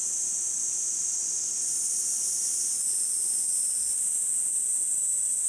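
Chorus of cicadas: a dense, steady, high-pitched buzz that grows fuller about one and a half to two and a half seconds in.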